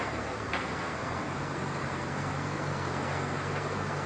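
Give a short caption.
Rushing river water.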